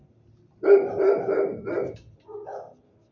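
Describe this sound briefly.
Dog barking over and over.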